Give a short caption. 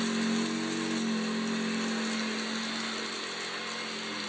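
1979 Hoover U4082 Contract upright vacuum cleaner, the commercial version of the Hoover Senior, running on carpet: a steady motor hum with rushing air. Its pitch swells and dips briefly a couple of times as it is pushed along.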